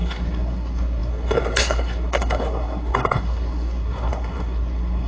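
Light clicks and clacks of a scale-model Range Rover Sport toy car being handled: its bonnet shut and the model set down and moved on a hard table. They come in small clusters, with the sharpest click about one and a half seconds in, over a steady low hum.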